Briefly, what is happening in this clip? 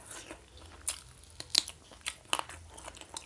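A person chewing food close to a clip-on microphone.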